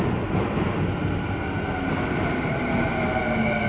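Tokyu 5000 series train's Hitachi IGBT-VVVF inverter and traction motors whining as it brakes into the platform, over wheel and rail rumble. The whine sets in about a second in, with its lower tones falling slowly in pitch as the train slows.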